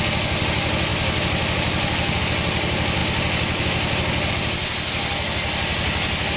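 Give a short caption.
Large vertical band sawmill running: a steady, dense machine noise as a log on the carriage is fed into the blade and sawn.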